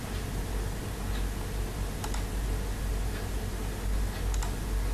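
A few faint clicks at a computer, in pairs about two seconds in and again about four and a half seconds in, over a steady low hum of room noise and microphone hiss.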